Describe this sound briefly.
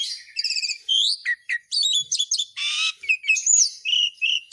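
Asian pied starling singing continuously in a long, varied run of whistles, rattles and rising and falling notes.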